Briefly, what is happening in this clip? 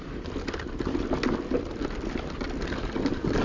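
Bicycle being ridden, heard from a camera on the bike: a steady rumble of tyres and wind on the microphone.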